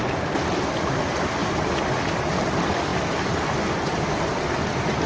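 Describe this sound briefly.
Swollen stream of muddy overflow water rushing and churning over rocks, a steady whitewater rush.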